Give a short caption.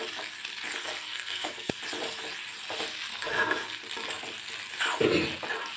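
Macaroni pasta being stir-fried in an iron kadai: a metal spoon scrapes and tosses it in irregular strokes over a light sizzle.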